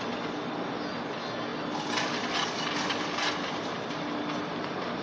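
A sled runs down a long metal summer slide, making a steady, loud rolling rumble with a low hum that comes and goes. A few sharp clicks come near the end.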